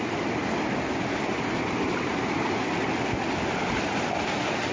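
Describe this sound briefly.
Steady rushing of a muddy flood torrent and debris flow pouring down a hillside, a dense churning water noise.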